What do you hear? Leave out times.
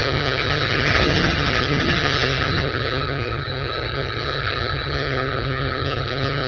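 Several Indian Railways diesel locomotives coupled in multiple, hauling a BOXN goods train past. Their engines run loud and steady with a low drone, and a thin high whine sits above it.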